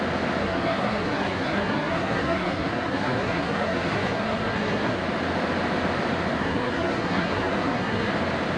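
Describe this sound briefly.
Steady drone of a sightseeing boat under way: the engine runs at a constant cruising speed, with a low throb and a steady hum, and water rushes along the hull.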